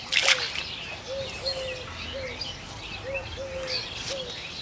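A dove cooing in low, short notes about once a second, with small birds chirping higher over it. A brief splash about half a second in, from water tipped out of a metal bowl into the pond.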